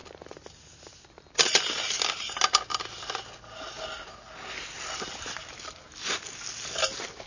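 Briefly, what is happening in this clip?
An old lamppost being worked loose and pulled out of the ground.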